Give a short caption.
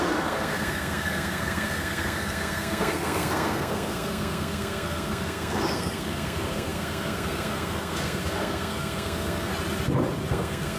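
PET preform injection moulding machine running a 32-cavity mould through its cycle, with a steady machine drone.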